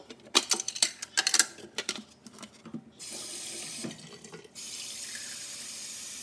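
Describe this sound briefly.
Scattered clicks and knocks of things being handled, with a burst of louder clatter.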